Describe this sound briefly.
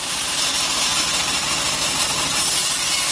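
Homemade bandsaw mill running and ripping boards of old teak: the machine's motor runs steadily under the hiss of the band blade cutting wood. The cutting noise eases off briefly several times as one pass ends and the next board is fed in.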